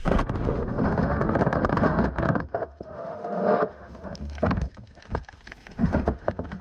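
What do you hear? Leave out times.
Muffled water noise picked up by a camera underwater, with many sharp knocks and clicks from the diver's movements and gear.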